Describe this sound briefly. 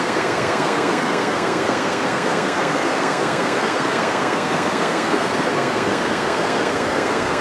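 River water flowing in a steady, unbroken rush.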